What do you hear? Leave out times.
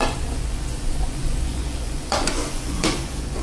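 Wooden spatula scraping and tapping in a non-stick pan as stir-fried noodles are lifted out onto a plate, with a few sharp taps and a faint sizzle underneath.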